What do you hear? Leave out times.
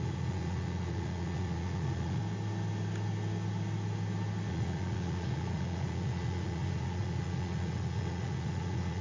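Tour helicopter cabin noise: the engine and rotor drone steadily with a strong low hum and a faint high whine, unchanging throughout.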